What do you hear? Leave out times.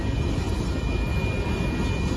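Union Pacific freight train's covered hopper cars rolling past at a grade crossing: a steady rumble and clatter of steel wheels on the rails. A thin, steady high ringing tone sits over it throughout.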